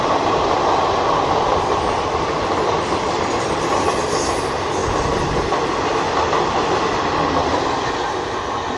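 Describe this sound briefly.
Express train's passenger coaches passing at speed.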